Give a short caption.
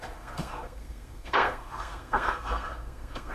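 A few sharp knocks and clacks, three of them louder than the rest, with soft rustling between: objects being handled and set down on a workbench.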